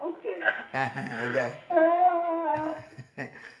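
Speech: a person's voice talking, with pitch rising and falling, fading out about three seconds in.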